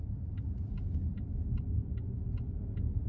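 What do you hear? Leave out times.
Car driving through city traffic: steady low engine and road rumble.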